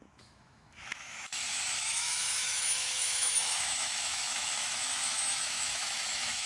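Corded electric pole chainsaw starting up about a second in, whining up to speed and then running with a steady high whine and chain noise as it cuts branches. Its pitch sags a little in the middle and rises again near the end.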